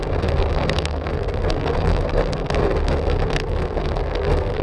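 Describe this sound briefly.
Wind buffeting a GoPro Hero 4's microphone while riding a bicycle: a loud, steady rumbling rush.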